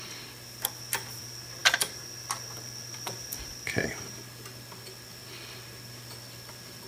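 Several scattered sharp clicks in the first four seconds as the range knobs on bench test equipment (a signal generator and an HP 1741A oscilloscope) are turned, over a faint steady hum and a thin high whine from the running equipment.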